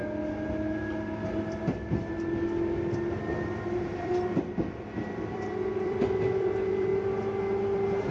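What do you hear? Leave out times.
Seibu 2000-series electric train (set 2085F) accelerating, heard from inside the car.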